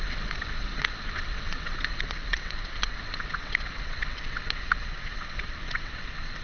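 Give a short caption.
Rain tapping irregularly on a motorcycle-mounted camera while riding, over a steady hiss and low rumble of wind and tyres on a wet road.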